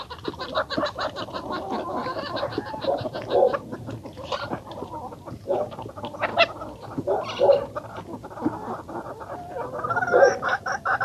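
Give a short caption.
A flock of free-range hens clucking continuously in rapid, pulsed runs of calls.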